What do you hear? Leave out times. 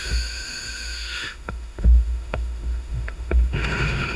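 Scuba diver breathing underwater through a regulator: four slow breath cycles, each a hiss of inhalation through the demand valve and a burble of exhaled bubbles.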